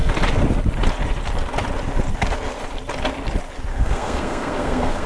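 Mountain bike descending fast on a dirt trail: heavy wind buffeting on the microphone over the rumble of tyres, with scattered sharp knocks and rattles from the bike over the bumps.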